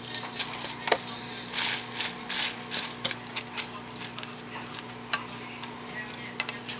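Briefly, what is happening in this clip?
Crisp lettuce leaves being torn by hand and dropped into a wooden salad bowl.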